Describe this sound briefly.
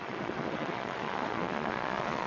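Road traffic.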